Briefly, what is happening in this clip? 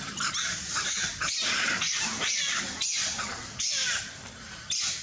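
Macaques screaming.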